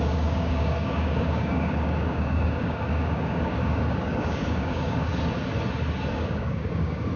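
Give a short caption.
Alstom Metropolis driverless metro train pulling out and accelerating past, its traction motors whining in several tones that rise in pitch together over low running rumble.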